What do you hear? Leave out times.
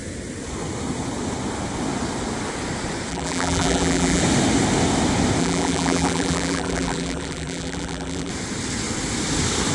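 Ocean surf breaking and washing up over a sandy beach.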